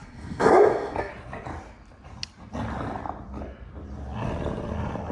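Two dogs play-fighting and growling at each other: a loud snarl about a second in, then continuous rough growling that builds toward the end. The growls sound vicious, but it is rough play, not a real fight.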